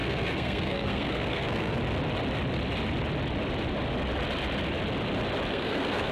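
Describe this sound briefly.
Freight train cars rolling past close by: a loud, steady noise of steel wheels running on the rails.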